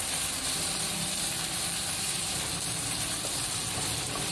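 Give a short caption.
Green garlic stalks and roast pork sizzling steadily as they are stir-fried in a wok, with a wooden spatula tossing them.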